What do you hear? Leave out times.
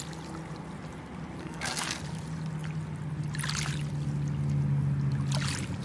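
Small waves lapping onto a pebble lakeshore: a faint, steady wash of water.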